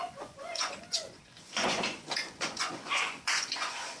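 A girl's wavering, whimpering "mm" sounds as she squeezes sour liquid candy into her mouth, followed by a run of wet lip smacks and mouth clicks as she tastes it.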